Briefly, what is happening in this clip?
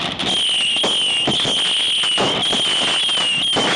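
Fireworks going off close by, shooting sparking projectiles: a few crackling pops.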